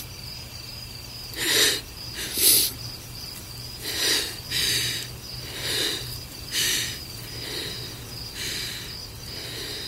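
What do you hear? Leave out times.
A woman crying quietly.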